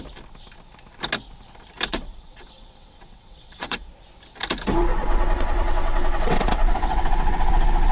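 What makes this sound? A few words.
car starter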